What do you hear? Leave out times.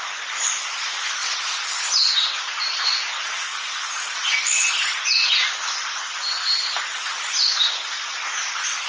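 Blue-and-white flycatcher fledgling calling: short, high notes that sweep downward, repeated at irregular intervals and at times several close together, over a faint steady forest hiss.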